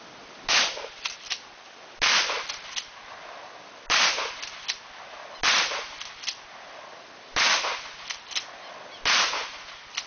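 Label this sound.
shotgun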